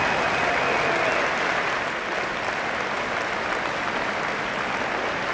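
Crowd applauding steadily, easing slightly about one and a half seconds in.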